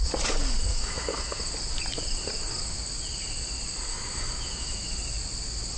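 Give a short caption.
Steady high-pitched chorus of insects.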